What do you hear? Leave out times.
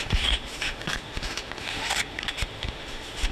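Irregular sharp clicks and scrapes, the loudest sounds here, over the steady muffled roar of an indoor skydiving wind tunnel heard through the flight chamber's glass wall.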